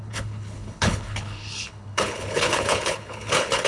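A series of sharp clicks and knocks, a few scattered ones in the first two seconds and then a rapid run from about halfway, as a front door is unlatched and pushed open.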